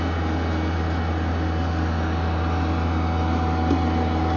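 Steady low mechanical hum of room equipment, with one faint click about three and a half seconds in.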